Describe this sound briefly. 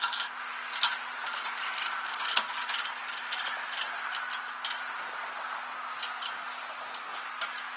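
Light metallic clinking and rattling on and off through the first two-thirds, over the steady noise of highway traffic.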